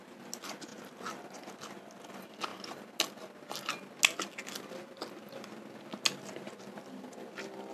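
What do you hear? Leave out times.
Close-up chewing of grilled sate kere eaten by hand: wet, irregular mouth clicks, lip smacks and soft crunches.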